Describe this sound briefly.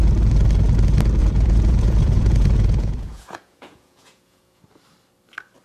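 A car door thunks shut.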